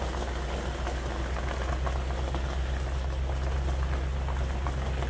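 Pickup truck driving along a gravel drive, heard from its open bed: a steady low engine and road rumble, with tyres crackling over the gravel throughout.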